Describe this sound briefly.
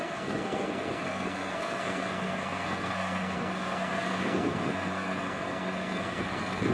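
Tractor engine running steadily.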